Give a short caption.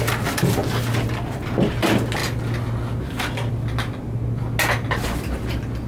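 Handling and movement noise from a person carrying a backpack.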